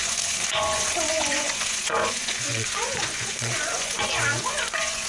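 Bean sprouts, cabbage and leafy greens stir-frying in hot oil in a wok: a steady sizzle with the spatula knocking and scraping against the pan, two louder knocks about a half and one and a half seconds in.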